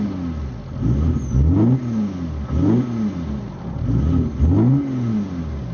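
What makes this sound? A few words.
diesel engine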